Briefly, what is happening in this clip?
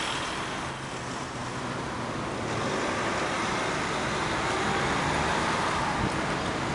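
Road traffic on a city street.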